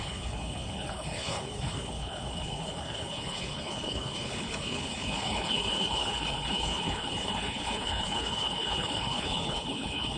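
Machinery of a plastic extrusion and board-coating line running steadily: an even mechanical hum with a constant high-pitched whine over it.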